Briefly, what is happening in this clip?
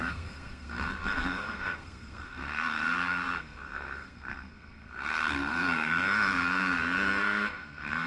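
Yamaha YZ250F four-stroke motocross engine heard on board while racing. It revs up and down in long stretches of open throttle, broken by shorter off-throttle lulls, with a few sharp knocks from the track.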